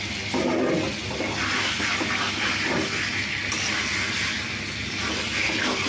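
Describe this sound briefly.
Chicken pieces sizzling in oil and fried onion-spice paste in a wok-style pan while a metal spatula stirs and scrapes them around.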